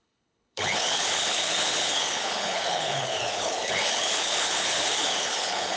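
Titan SDS hammer drill, powered straight from the mains with its trigger switch bypassed, starts abruptly about half a second in and runs at full speed with a high whine. About three and a half seconds in there is a click and the whine rises again. Because the drill runs fine this way, the trigger switch is the part that has failed, and the motor and carbon brushes are in good condition.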